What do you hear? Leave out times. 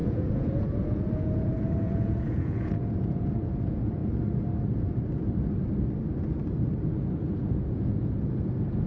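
Steady, loud cabin rumble of a Japan Airlines Boeing 787-9 heard from inside the passenger cabin.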